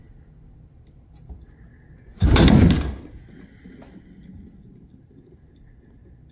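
A cardboard box tipping over and dropping onto a wooden floor: one sudden loud clatter about two seconds in that dies away within a second.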